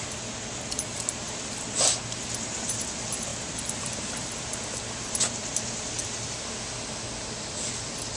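Steady hiss of water spraying from a garden hose sprinkler nozzle, with a few short sounds from a Boston Terrier snapping at the spray. The loudest is a brief burst about one and a half seconds in.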